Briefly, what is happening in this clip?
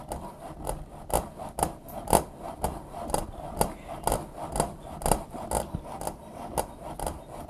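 Cheese being grated by hand on a metal grater.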